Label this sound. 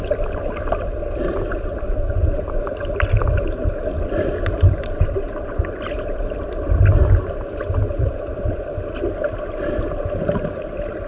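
scuba bubbles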